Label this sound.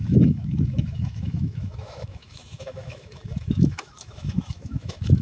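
wind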